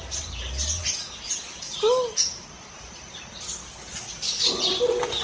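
Domestic turkey toms strutting in display, giving a low drumming hum for over a second near the start. Small birds chirp throughout, and a short arching whistled note sounds near the middle.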